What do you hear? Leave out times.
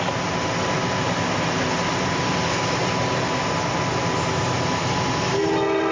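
Norfolk Southern diesel freight train approaching and passing.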